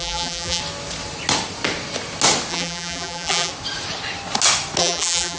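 A sepak takraw ball being kicked up repeatedly: about seven sharp hits at uneven intervals, the last three in quick succession.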